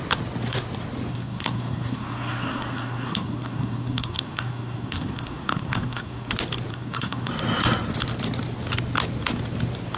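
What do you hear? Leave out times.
Lock pick and tension wrench working the pins inside an EVVA euro cylinder lock: many small, irregular metallic clicks and ticks, a few of them sharper, over a faint steady hum.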